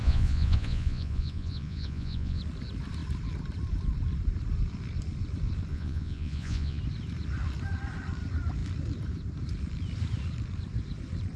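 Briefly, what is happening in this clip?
Wind buffeting an action camera's microphone outdoors, a steady low rumble.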